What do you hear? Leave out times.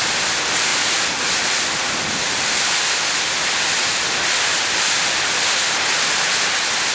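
Category 4 cyclone's wind and torrential rain making a steady, loud rushing noise.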